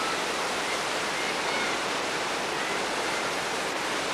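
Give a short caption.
Steady roar of whitewater: a large river pouring through a boulder-strewn Class V rapid.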